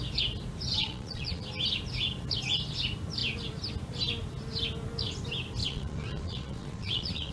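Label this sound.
chirping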